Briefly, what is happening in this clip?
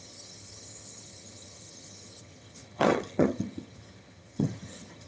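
A few short, sharp knocks over a faint steady hiss.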